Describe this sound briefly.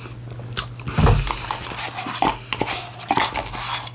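Close-up eating sounds of a mini Blizzard soft-serve with candy mix-ins: a spoon clicking and scraping in the cup, with biting and chewing, over a steady low hum.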